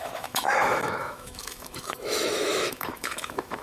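A man eating ramen noodles with a fork from a glass bowl: the fork clicks against the glass a couple of times, among chewing sounds and two short breathy slurps, one about half a second in and one near the middle.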